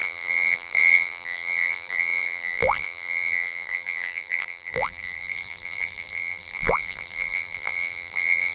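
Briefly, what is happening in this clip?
Night-time chorus of chirping insects or frogs.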